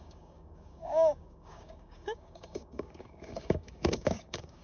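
A six-month-old baby gives one short squeal that rises and falls, about a second in, followed by a run of knocks and bumps that are loudest near the end, over a low steady hum.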